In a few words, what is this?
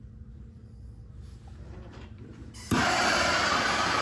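gas torch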